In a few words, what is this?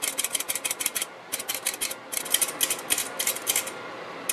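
vegetable peeler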